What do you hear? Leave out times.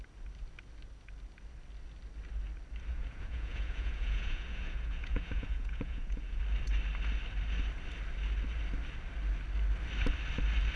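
Mountain bike rolling down a dirt and gravel trail, heard from a helmet-mounted camera.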